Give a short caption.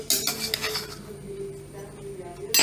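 Metal knife clinking and scraping against a steel plate while cutting a steamed rice cake into pieces. There are a handful of sharp, separate clinks.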